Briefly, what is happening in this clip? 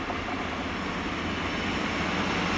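A passenger multiple-unit train running past close alongside the platform.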